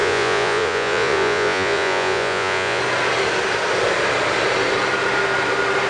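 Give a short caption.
Zero-turn riding mower's 20 hp Briggs & Stratton V-twin engine running steadily at working speed with the cutting deck engaged, a constant engine drone with a steady hum on top.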